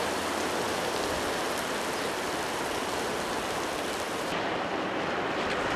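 Steady hiss of rain. The highest part of the hiss thins out about four and a half seconds in.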